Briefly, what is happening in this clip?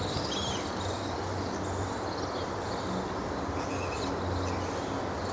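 Steady outdoor background ambience: a low, even drone with faint, short high chirps scattered through it.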